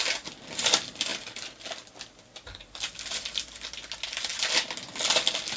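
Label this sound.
card pack wrapper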